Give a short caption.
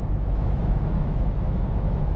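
Scania P410 truck's diesel engine running steadily while driving, with road and tyre noise.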